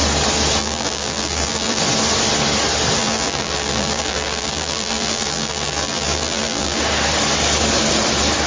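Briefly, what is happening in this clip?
Kärcher electric pressure washer running: the steady hum of its pump motor under the loud hiss of the high-pressure water jet hitting the patio paving slabs.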